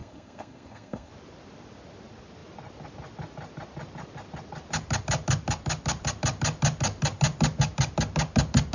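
A white drawing pencil on brown paper: a few faint taps and short strokes, then quick back-and-forth scratching that grows clearly louder about four and a half seconds in, an even rhythm of about six strokes a second as the hedgehog's spines are hatched in.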